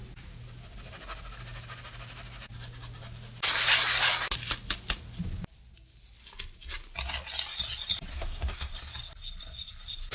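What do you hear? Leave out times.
A wire whisk scraping through creamed butter and sugar in a glass bowl.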